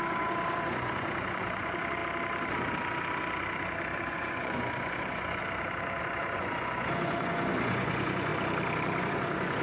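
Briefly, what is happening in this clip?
Massey Ferguson 5245 tractor's three-cylinder diesel running steadily under load, driving a Dasmesh paddy thresher whose spinning drum adds a steady whine over the engine.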